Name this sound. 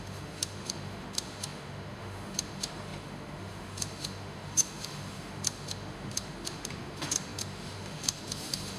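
tally counter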